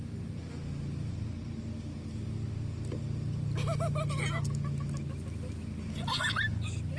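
A steady low motor hum runs throughout. Short high voices with sliding pitch come in about three and a half seconds in and again near the end.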